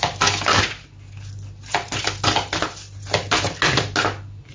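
A deck of oracle cards being shuffled by hand: three runs of quick, papery swishes and flicks with short pauses between.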